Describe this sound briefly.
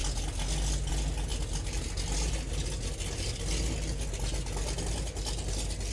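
AMC 360 V8 with a roller cam, Hedman headers and glass-pack mufflers, idling steadily in a 1975 Jeep CJ5, heard at the exhaust pipe: an authoritative idle.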